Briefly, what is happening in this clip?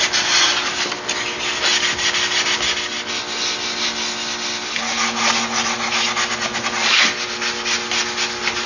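Steel wool pad rubbing paste wax into the old finish of a wooden chair with light pressure: continuous scratchy back-and-forth scuffing.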